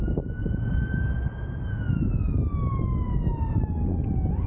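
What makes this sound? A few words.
siren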